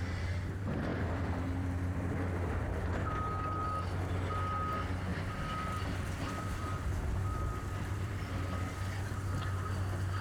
a few meters from the previous location, sounds of heavy duty trucks and an excavator
(Sony PCM D50, DPA4060)